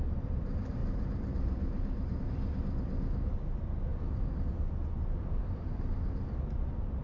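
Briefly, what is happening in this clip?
Scania S770's 16-litre V8 diesel running steadily at cruising speed, heard from inside the cab, over a constant low road and tyre rumble.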